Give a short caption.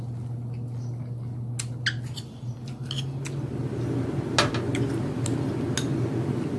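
Metal spoon and fork clicking and scraping against a ceramic plate and bowl while eating, in scattered sharp clinks.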